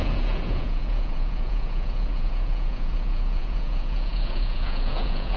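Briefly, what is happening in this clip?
Heavy diesel engines of a crawler excavator and a dump truck running steadily, with a rumble. Loud crashes of rock come now and then.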